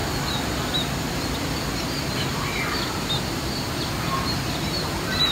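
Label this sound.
rooster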